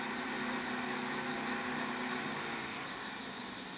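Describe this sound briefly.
1991 Chevrolet Camaro's engine idling steadily.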